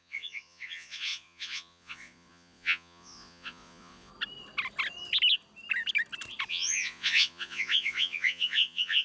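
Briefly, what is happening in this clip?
Red-whiskered bulbul singing.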